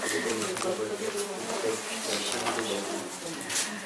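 A dove cooing in low, wavering notes, with a few small clicks and rustles of objects being handled close by.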